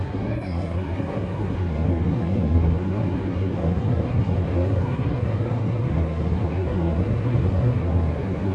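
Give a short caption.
A 2011 NABI 40-foot transit bus under way, its Cummins ISL9 inline-six diesel giving a steady low rumble over road noise, heard from on board.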